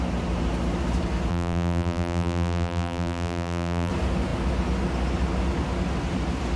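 Bus engine running with road noise, heard from inside the passenger cabin: a steady drone with a low hum underneath.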